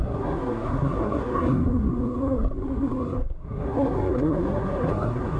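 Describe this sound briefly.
Porsche Cayman 987.2's 2.9-litre flat-six, heard from inside the cabin under hard driving: it revs up through the gears, climbing in pitch and dropping back several times at the shifts and under braking.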